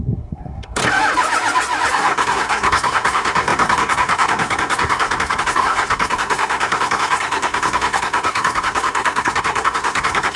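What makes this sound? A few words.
diesel engine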